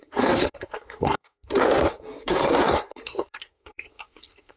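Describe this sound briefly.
Close-miked slurping of soft knife-cut noodles: a long slurp.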